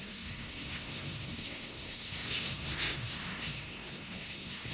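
A steady high-pitched hiss with a low murmur beneath, and a couple of faint rustles about halfway through.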